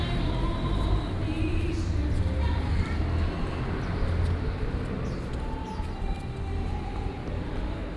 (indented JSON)
{
  "title": "Zhongzheng Rd., Tamsui Dist., New Taipei City - Soundwalk",
  "date": "2016-03-14 16:03:00",
  "description": "Walking on the road, To the church, Traffic Sound",
  "latitude": "25.17",
  "longitude": "121.44",
  "altitude": "13",
  "timezone": "Asia/Taipei"
}